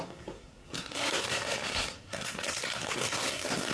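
Clear plastic wrapper crinkling as it is pulled open from around a chocolate, starting about a second in, with a short break a little past the middle.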